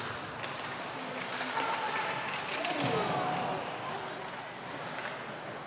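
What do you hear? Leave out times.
Ice hockey rink sound.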